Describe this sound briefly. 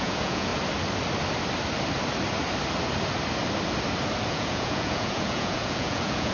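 Water of a large, broad waterfall pouring down in a steady, unbroken rush.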